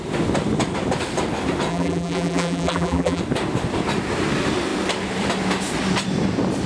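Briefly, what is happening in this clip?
Bombardier R62A subway train running on elevated steel track.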